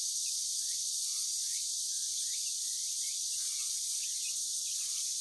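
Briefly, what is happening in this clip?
Steady high-pitched chorus of cicadas.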